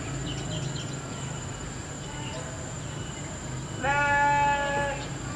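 One long bleat-like animal call about four seconds in, lasting about a second at a steady pitch. Faint short high chirps and a steady high whine run under it.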